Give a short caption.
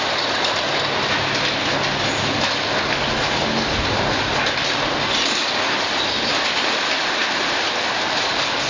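Building demolition by excavator.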